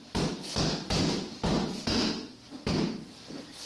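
Bare fists punching a freestanding Century punching bag set on a 110-pound weighted base. There are about six solid hits in quick succession over roughly three seconds, each a sharp thud with a short decay as the bag rocks back.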